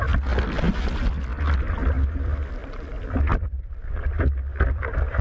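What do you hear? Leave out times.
Whitewater rushing and splashing around a surfboard, with wind and water buffeting a board-mounted GoPro's microphone in a steady loud rumble.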